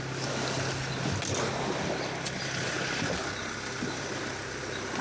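Small boat's outboard motor running at low speed with a steady low hum that fades after a couple of seconds. Water washes along the hull, with a few light knocks in the boat.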